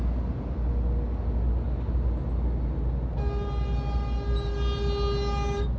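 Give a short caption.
Steady low engine and road rumble heard inside a lorry cab at motorway speed.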